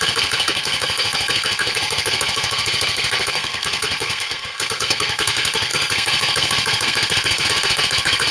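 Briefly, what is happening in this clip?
1944 J.A.P. Model 3 small pushrod four-stroke stationary engine running on its first starts after restoration, with a quick, even exhaust beat and still untuned.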